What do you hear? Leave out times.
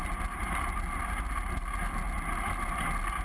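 Wind rushing and buffeting over the microphone of a handlebar-mounted GoPro as the bicycle coasts fast downhill: a loud, steady rumbling rush.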